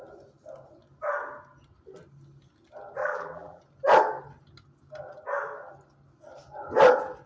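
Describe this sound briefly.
Several dogs barking in an animal shelter's kennels.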